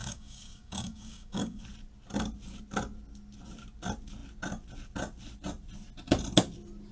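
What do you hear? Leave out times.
Scissors cutting white fabric along a pinned paper collar pattern.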